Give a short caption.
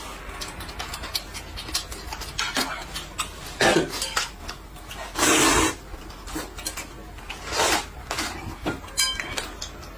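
Close-up eating sounds: noodles slurped from a metal bowl in short, irregular slurps, with chopsticks clicking against bowls and plates in between.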